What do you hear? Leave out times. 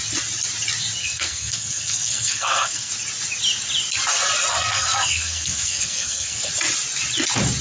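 Close-up sounds of eating by hand: fingers working rice and sambal in a clay bowl and mouth chewing, heard as scattered small clicks, squelches and short crunches.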